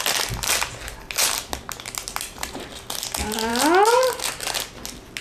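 Foil blind bag crinkling and crackling in rapid, irregular bursts as it is torn open and pulled apart by hand. A brief rising voice, like an 'ooh', sounds about three seconds in.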